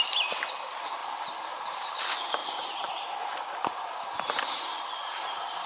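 Footsteps on a dirt forest path, a scattering of soft irregular steps, with birds singing faintly in the background and a short warbling phrase right at the start.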